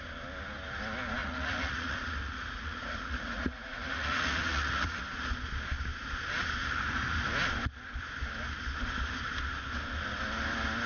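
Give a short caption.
Dirt bike engine revving hard and falling off again as the rider accelerates and shifts, with heavy wind buffeting on the camera's microphone.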